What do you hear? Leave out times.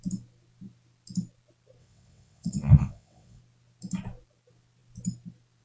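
Computer mouse clicking.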